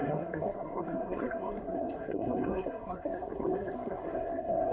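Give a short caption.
Muffled underwater sound of a scuba diver breathing through a regulator.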